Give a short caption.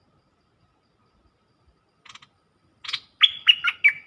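Stripe-throated bulbul singing.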